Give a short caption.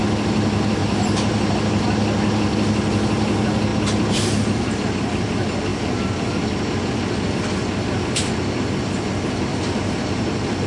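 Caterpillar C13 ACERT diesel engine of a NABI 416.15 transit bus running with its engine cooling fans on, heard from aboard the bus along with road noise.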